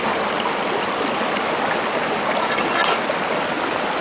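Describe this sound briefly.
Small freestone stream running over rocks: a steady babble of shallow water through riffles and pools.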